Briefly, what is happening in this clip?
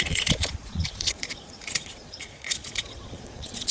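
Boiled duck eggshell crackling and clicking in irregular small cracks as fingers break it and pick the pieces off.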